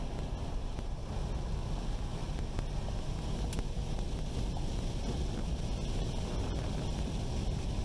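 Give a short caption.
Steady, loud rush of wind and road noise from a Tesla Model 3 Performance driven hard around a race track, with no engine note from its electric drive.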